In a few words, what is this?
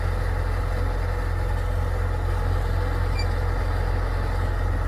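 combine harvester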